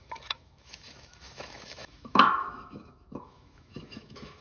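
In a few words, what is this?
firewood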